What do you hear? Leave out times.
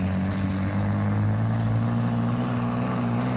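Heavy diesel truck engines under full load pulling a weight-transfer sled, the revs sagging slowly as the sled's weight builds.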